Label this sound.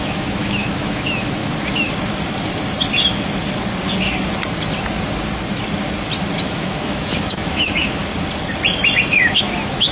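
shrike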